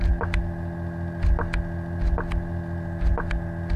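About a dozen sharp clicks in quick clusters of two or three, from a computer being clicked to step through the moves of a chess game, over a steady electrical hum.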